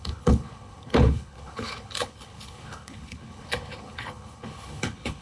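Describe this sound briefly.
Unboxing handling sounds from an iPhone box and its contents.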